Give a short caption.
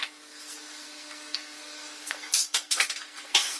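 Small wooden sticks and birdhouse parts clicking and knocking against each other and the workbench as they are handled and fitted by hand.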